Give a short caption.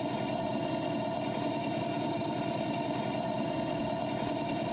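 Small engine of a ride-on miniature railway train running steadily, a dense hum with a strong steady whine over a fast low pulsing.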